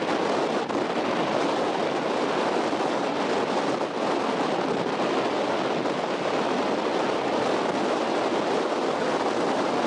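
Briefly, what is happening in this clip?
Steady, loud rush of wind and water on a camera mounted on the bow of a speedboat running at speed over choppy water, with the boat's noise buried in the wind blast on the microphone.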